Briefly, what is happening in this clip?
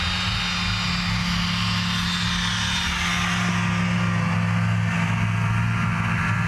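Off-road vehicle engine running steadily, a low even hum with fainter higher tones over it, as the machine drives across snow-covered ice.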